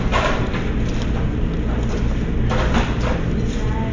Cumberland Pkwy SE, Atlanta, GA, USA - Willys Mexican Grill
The ambience of a Mexican restaurant. Kitchen sounds, people ordering, crinkling of paper bags, etc. The restaurant was less busy than usual due to covid restrictions, and there was only one person dining in.
[Tascam DR-100mkiii & Roland CS-10EM binaural earbuds]
Georgia, United States, 10 January 2021